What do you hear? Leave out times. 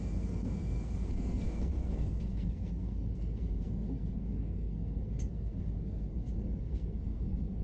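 Inside the cabin of a KAMAZ-6282 battery-electric bus under way: a steady low rumble of running and road noise with a faint hum.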